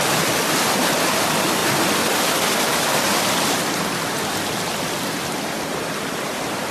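Small stream cascade splashing over mossy rocks: a steady rush of running water that turns somewhat fainter about four seconds in.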